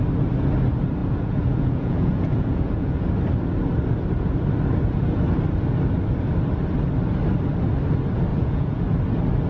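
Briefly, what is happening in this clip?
Inside the cabin of a 2019 Honda Civic with the 1.8-litre four-cylinder petrol engine and CVT, accelerating hard at high speed. The engine drones at an almost unchanging pitch while road speed keeps rising, which is typical of a CVT holding the revs. Steady road noise runs underneath.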